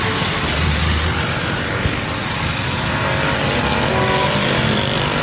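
Steady motor-vehicle engine and road noise, with a low rumble throughout.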